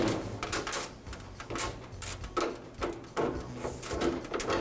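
A string of light, short knocks and clicks as a gas grill's sheet-metal cabinet door is lifted off its hinge and set aside.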